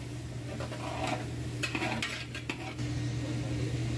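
A slotted metal spoon stirs and scrapes tomato paste and fried onions around a metal pot while the oil sizzles, with a run of scrapes about two seconds in. A steady low hum runs underneath.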